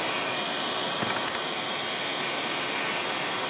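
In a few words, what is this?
spray can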